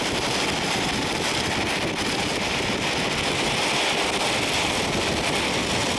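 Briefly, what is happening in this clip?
Steady rolling noise of inline skate wheels on an asphalt road, mixed with wind on the microphone.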